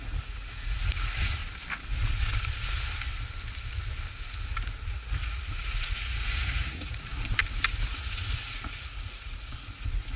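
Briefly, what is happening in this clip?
Skis hissing and scraping over packed, chopped-up snow during turns, with a low wind rumble on the microphone and a few sharp clicks.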